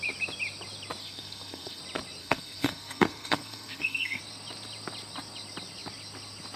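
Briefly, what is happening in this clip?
Insects chirring steadily, with scattered scrapes and knocks of a steel trowel and tools on stone, soil and concrete as a garden path is laid.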